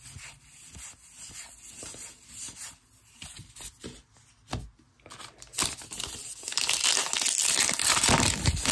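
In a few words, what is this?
card pack wrapper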